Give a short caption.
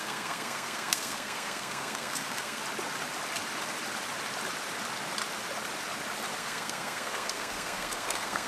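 Small mountain stream running fast and steady, swollen with runoff after heavy rain. A few short sharp snaps of footsteps through brush cut in.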